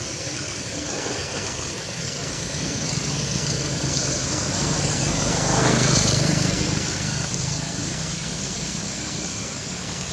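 Low, steady motor rumble of a passing vehicle, growing louder to a peak about six seconds in and then easing off.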